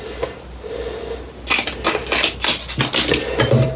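A spoon clicking and scraping against a small bowl as gelatin powder is added and stirred into a paste. The light, quick clicks come in the second half.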